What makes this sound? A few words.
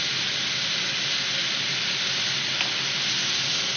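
frying pan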